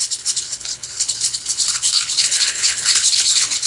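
Wooden craft stick stirring a thick acrylic paint mix in a paper cup: faint, quick scraping strokes against the cup, growing a little louder after about a second and a half.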